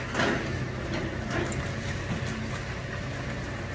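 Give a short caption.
Hydraulic excavator's diesel engine running steadily.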